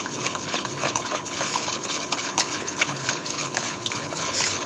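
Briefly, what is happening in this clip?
Wire balloon whisk beating egg and milk in a plastic bowl: a fast, dense ticking of the wires against the bowl.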